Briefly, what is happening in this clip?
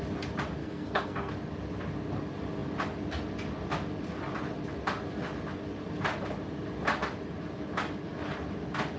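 Indesit IDC8T3 8 kg condenser tumble dryer running mid-cycle: a steady motor and fan hum, with irregular light clicks and knocks from the tumbling drum.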